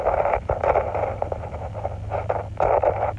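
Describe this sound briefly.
Gritty scraping and rustling on dry dirt with scattered sharp clicks, in irregular bursts, as a cat paws at and chews a charger cable.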